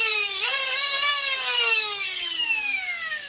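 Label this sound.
flywheel motor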